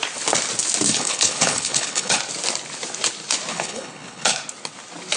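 Dry weeds and brush crackling and snapping as people push through them, about a dozen sharp snaps at uneven spacing, the loudest about four and a half seconds in.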